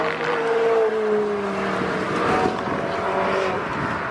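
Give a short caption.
Ferrari V8 sports car driving past at speed on a race track.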